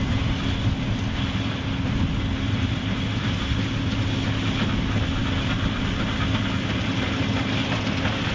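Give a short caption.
Case IH 8120 Axial-Flow combine harvester cutting rye, its engine and threshing machinery running with a steady hum that grows gradually louder as it approaches and comes close by.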